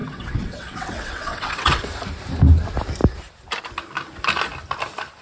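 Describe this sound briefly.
Roca toilet cistern flushing.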